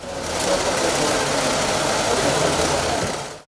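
Banknote counting machine running steadily, then dying away about half a second before the end.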